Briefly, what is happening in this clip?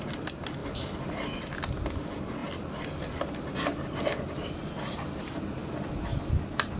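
Film being rewound by hand in a 1939 Argus A2F 35 mm camera: the rewind knob turned in short twists, with irregular small clicks and scraping from the mechanism and fingers.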